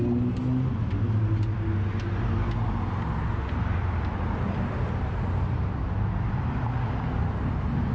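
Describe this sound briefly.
Steady traffic noise from cars driving past on a busy multi-lane highway, a continuous rushing hum with no single loud event.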